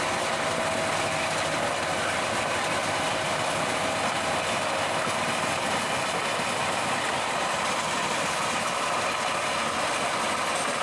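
Bugnot stone crusher, driven off the power take-off of a Fendt 942 Vario tractor, breaking up rock on a gravel track: a loud, steady crushing and grinding noise over the tractor's six-cylinder diesel running under load.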